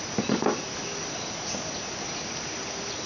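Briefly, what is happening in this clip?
Insects calling steadily as a thin high tone over a steady background hiss.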